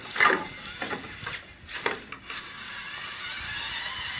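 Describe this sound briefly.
A VEX robot's small electric motors whining as it drives and runs its chain lift, with the drive gears and chain clicking and clattering throughout.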